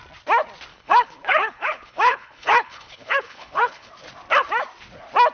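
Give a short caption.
A Shetland sheepdog barking over and over in play.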